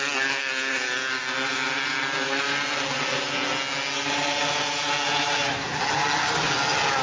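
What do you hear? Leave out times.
Several 270cc micro sprint race cars' engines running hard at once, a continuous engine drone whose pitch wavers up and down as the cars lift and get back on the throttle around the track.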